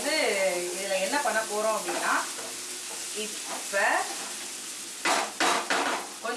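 Mutton with onion and tomato sizzling in oil in a frying pan while a ladle stirs and scrapes through it, with two sharp knocks of the ladle against the pan about five and a half seconds in.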